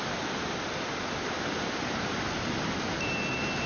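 Ocean surf: a steady wash of breaking waves. About three seconds in, a thin, steady high tone comes in.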